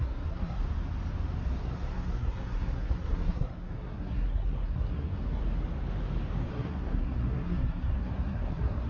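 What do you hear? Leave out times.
Road traffic on a busy city street: a steady low rumble of passing motor vehicles.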